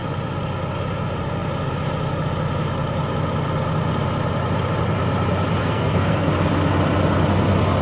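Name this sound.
diesel locomotive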